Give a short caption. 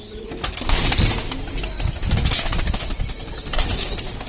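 Domestic pigeons cooing in a loft, low repeated coos.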